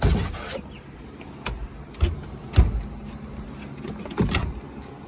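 A few short, dull knocks and bumps, about four in all, the loudest near the middle, over a low background noise.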